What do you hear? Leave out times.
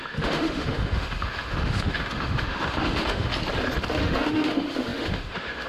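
Mountain bike rolling fast down a leaf-covered dirt trail: tyres running over dry leaves and soil, with many quick knocks and rattles from the bike over the bumps.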